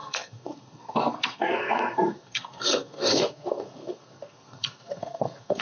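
Close-up mouth sounds of a person chewing juicy orange segments and pomegranate seeds, with irregular sharp clicks and short wet smacks.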